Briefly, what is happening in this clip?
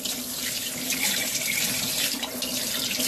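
Kitchen faucet running steadily into a stainless steel sink, the stream splashing over a whole raw chicken being rinsed and rubbed by hand.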